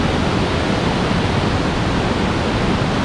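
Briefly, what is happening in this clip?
Rushing water of a rocky stream and small waterfall, a steady even roar.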